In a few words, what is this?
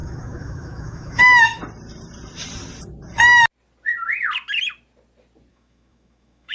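animal calls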